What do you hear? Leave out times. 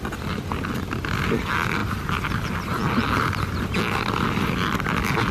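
Camping gear being packed into fabric bike-packing bags: rustling and scraping with many small clicks.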